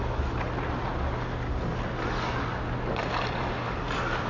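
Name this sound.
ice skates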